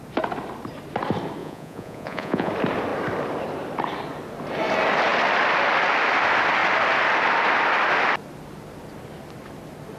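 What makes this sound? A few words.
tennis ball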